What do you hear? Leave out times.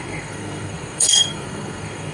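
Kitchenware being handled.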